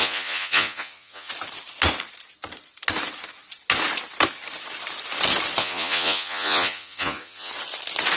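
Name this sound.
chopping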